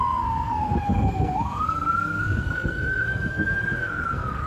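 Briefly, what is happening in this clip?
Ambulance siren on wail.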